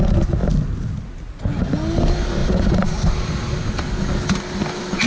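Shop vacuum motor spinning up about one and a half seconds in, its whine rising then holding steady while it runs, with scattered knocks and clicks. Low rumbling and knocks come before it starts.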